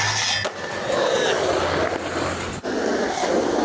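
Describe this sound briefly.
Skateboard's hard urethane wheels rolling on a concrete skatepark surface, with repeated sharp clacks and slaps of the board striking the ground and ledges during tricks.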